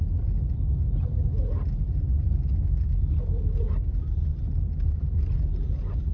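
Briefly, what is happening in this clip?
Steady low rumble of a car driving on a snow-covered road, heard from inside the cabin: engine and tyre noise.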